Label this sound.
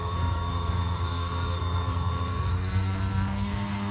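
model aircraft motor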